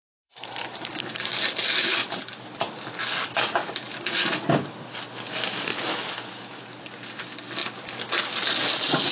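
Wrapping paper rustling, crinkling and tearing as presents are unwrapped, starting about half a second in, with scattered light knocks and one sharper knock about four and a half seconds in.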